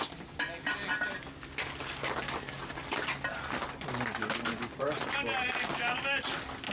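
Indistinct chatter from several people, with scattered sharp clicks and knocks.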